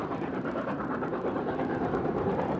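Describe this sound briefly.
Southern Railway N15 'King Arthur' class 4-6-0 steam locomotive No. 777 'Sir Lamiel' passing under steam with a train of coaches. Its exhaust and the clatter of wheels on the rails make a steady roar, with sharp clicks scattered through it.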